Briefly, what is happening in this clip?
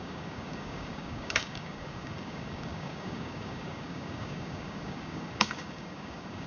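Dry branches being snapped by hand for firewood.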